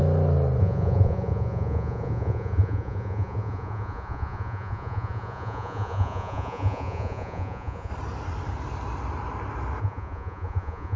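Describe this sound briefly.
Road vehicles passing on the adjacent road.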